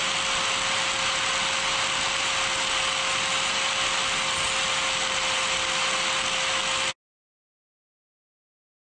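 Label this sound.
angle grinder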